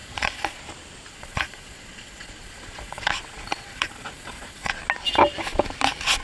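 Horse's hooves clip-clopping on the road as it pulls a calesa (horse-drawn carriage): irregular sharp knocks, sparse at first and coming more often in the second half.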